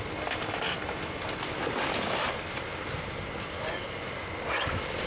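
A dog's short yelps: a faint one about two seconds in and a louder one near five seconds, after a few light knocks at the start.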